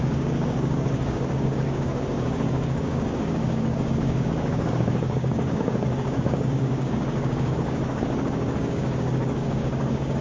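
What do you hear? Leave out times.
Helicopter in flight, its engine and rotor running with a steady drone and a constant low hum.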